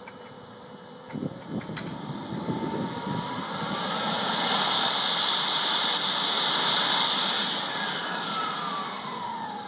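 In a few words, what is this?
model jet engine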